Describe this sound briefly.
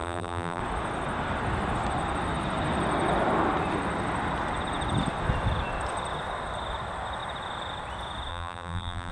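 Outdoor ambience: wind rumbling on the microphone and a steady high, pulsing insect trill.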